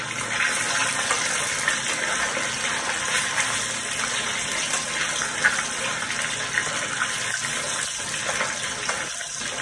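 Fish pieces shallow-frying in hot mustard oil in a steel kadai: a steady sizzle sprinkled with small crackles.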